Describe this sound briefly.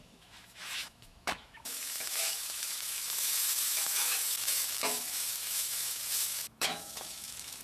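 Shredded hash browns frying on a Blackstone flat-top griddle.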